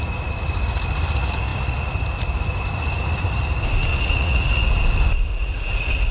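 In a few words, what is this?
diesel locomotive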